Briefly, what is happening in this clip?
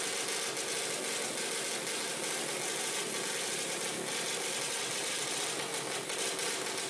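Modified four-stroke 120cc underbone motorcycle engines revving hard through racing exhausts.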